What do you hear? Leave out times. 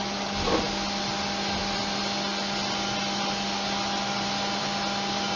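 CNC vertical milling machine's spindle spinning up.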